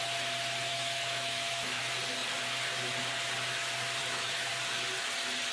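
Random orbital sander, connected by hose to a dust extractor, running over the wooden strip hull of a canoe: a steady hiss with a constant whine, unbroken throughout.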